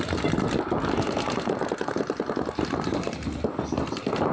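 Paintball markers firing in rapid, continuous streams of shots, many pops a second, with overlapping fire from more than one gun.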